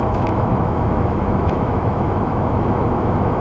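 Steady low rumble of road and engine noise heard from inside a car cruising at highway speed, with a few faint ticks.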